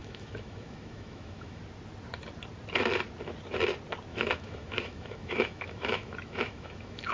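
Close-up crunching and chewing of a fried wonton chip scooped with cheesy crab rangoon dip, starting about three seconds in with about two crunches a second.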